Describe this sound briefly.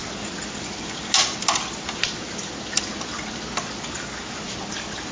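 Dual 1019 automatic record changer's mechanism clicking through a record-change cycle as the tonearm swings over the record.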